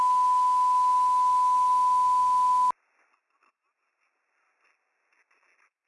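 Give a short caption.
Emergency-broadcast-style test tone.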